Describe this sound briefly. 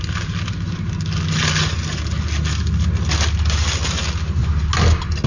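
Clutch discs handled on a metal workbench.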